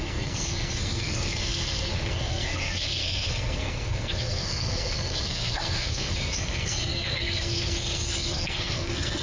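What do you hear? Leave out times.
Marsh ambience: several small birds singing and chirping in short, high, buzzy phrases, over a steady low background rumble with a faint steady hum.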